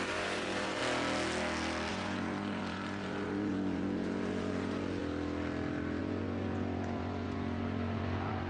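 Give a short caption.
Drag cars launching and running down the strip, engines revving hard, with the pitch climbing and dropping back at each gear shift.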